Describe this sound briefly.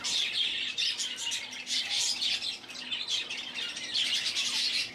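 Budgerigars chattering in a dense, continuous stream of high chirps.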